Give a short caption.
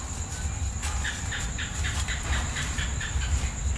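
Steady high-pitched insect drone over a low background rumble.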